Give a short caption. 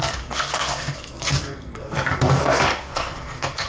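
Hockey card box and pack being opened by hand: irregular rustles, crinkles and light taps of cardboard and wrapper, in clusters with short pauses.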